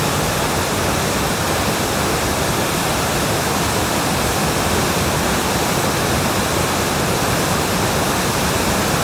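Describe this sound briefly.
Muddy floodwater of a swollen river rushing over rocks and rapids: a loud, steady rush of whitewater with no break.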